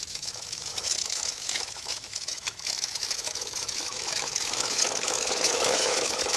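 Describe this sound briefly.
Footsteps crunching steadily on a gravel path at a brisk walk, with a constant crackly hiss.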